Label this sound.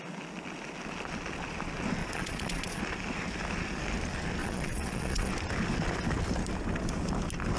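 bicycle tyres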